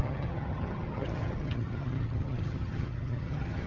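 Engine and road noise of a small truck under way, heard from inside the cab as a steady low drone.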